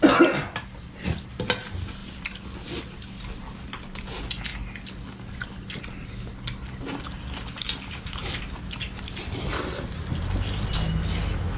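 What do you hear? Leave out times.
People eating black-bean noodles from bowls with chopsticks: scattered clicks of chopsticks against bowls and wet slurping and chewing.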